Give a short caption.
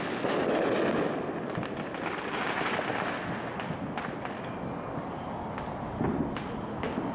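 Fireworks going off all around in a continuous barrage.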